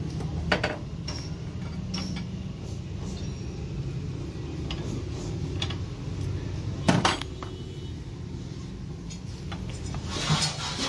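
Metal engine parts (piston, connecting rod and bearing shells) clinking against each other and the bench as they are handled, a scatter of sharp clinks with the loudest about six and a half seconds in and a rattly stretch near the end. A steady low rumble runs underneath.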